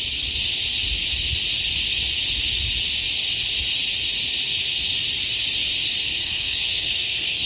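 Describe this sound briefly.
Steady, high-pitched insect chorus.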